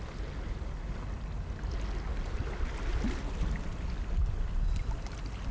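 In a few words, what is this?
water lapping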